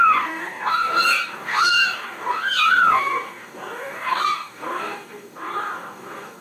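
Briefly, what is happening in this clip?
Dog whimpering.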